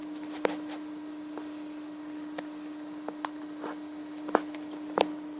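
Scattered sharp clicks of keys pressed on a netbook keyboard, a few a few seconds apart with the two strongest near the end, over a steady low hum.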